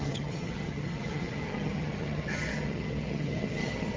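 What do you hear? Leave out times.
Crows cawing a few times over a steady low rumble of highway traffic, with two short sharp high notes.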